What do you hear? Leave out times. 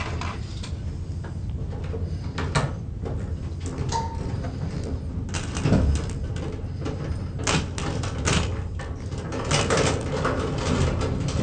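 Small clicks, taps and rustles of stiff electrical wires and plastic twist-on wire connectors being handled and screwed together by hand, coming in irregular clusters over a faint low hum.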